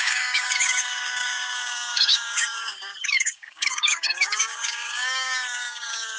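Side-by-side ATV running over rough ground with a high steady whine. The whine cuts out briefly a little past halfway, comes back lower, then climbs in pitch again, with scattered rattles and knocks throughout.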